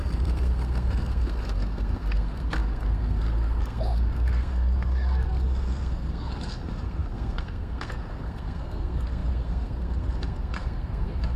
Senamiestis, Vilnius, Litouwen - Skateboarding and skates
Distant traffic, a skateboard and a small kid ‘walking’ withs skates.
Binaural recording.